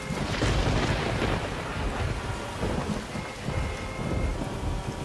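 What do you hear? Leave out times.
Heavy rain falling, with thunder.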